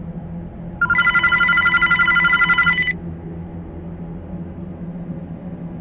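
Telephone ringing: one fluttering ring of several high tones, starting about a second in and lasting about two seconds, over a low steady hum.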